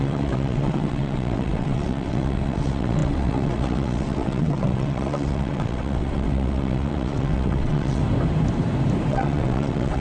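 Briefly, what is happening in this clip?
Four-wheel-drive vehicle driving along a rough road, its engine running steadily with scattered knocks and rattles.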